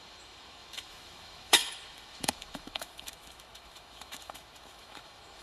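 A disc golf putt that misses high: a sharp crack about one and a half seconds in and a duller knock just after. Light scattered crunching of footsteps in dry leaves follows.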